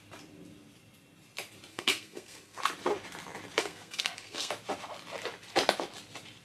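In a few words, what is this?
spray can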